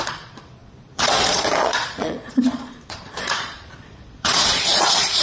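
Die-cast toy cars clattering against each other and the plastic track as they are handled, in two bouts of rattling: one starting under one and a half seconds in, the other about four and a half seconds in.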